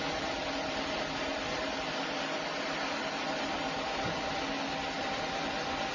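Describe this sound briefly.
Band sawmill running and sawing through a large teak slab: a steady machine noise of the motor and the blade in the wood, with a faint steady tone.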